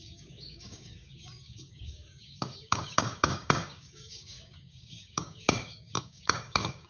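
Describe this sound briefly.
Steel pin being tapped with a claw hammer into the widened hole of an air rifle's pump lever, to test its fit.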